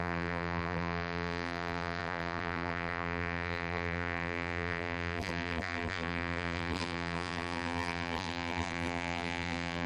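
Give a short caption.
Steady mechanical rumble of construction machinery running, with scattered sharp knocks and clanks.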